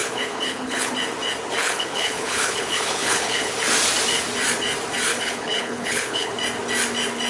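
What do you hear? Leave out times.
Small robot's electric drive motors running under line-following control: a steady whine broken by many irregular clicks as the motors are switched on and off a few steps at a time.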